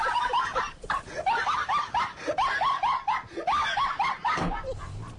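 Loud, high-pitched laughter: a fast run of short peals, about four a second, fading near the end over a low rumble.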